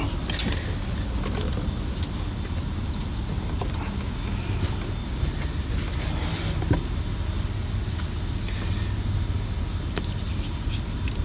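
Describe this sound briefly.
Air-conditioning condensing unit running with a steady low hum, while a refrigerant gauge probe is handled and fitted onto the service valve port, giving a few sharp metal clicks.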